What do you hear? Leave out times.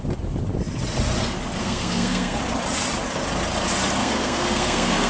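1924 Bullnose Morris Cowley's four-cylinder side-valve engine running as the open car is driven slowly, its pitch rising and falling a few times.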